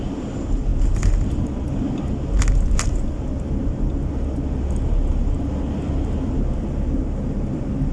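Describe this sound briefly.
A car driving at steady road speed, heard from inside the cabin: a continuous low engine and tyre rumble, with a few brief low thumps from the road.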